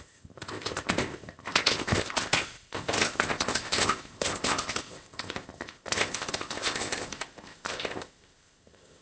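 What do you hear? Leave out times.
Silver anti-static shielding bag crinkling and crackling as it is handled and opened, in spells of dense crackle with short pauses between them.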